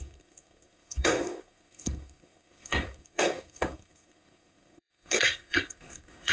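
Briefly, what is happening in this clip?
Knife blade tapping against a ceramic plate as it cuts a block of sesame halwa into pieces.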